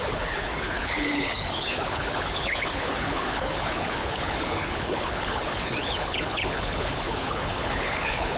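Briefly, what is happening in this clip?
Shallow stream running steadily over a pebbly bed, with small birds chirping now and then.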